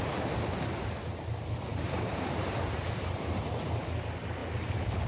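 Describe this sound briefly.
Sea waves breaking and washing ashore, the surf rising and falling in several surges, over a steady low rumble of wind on the microphone.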